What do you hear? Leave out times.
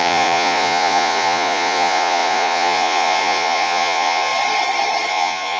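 Handheld hot-air blower running steadily as it dries freshly applied craft work: a steady airy rush with a motor whine.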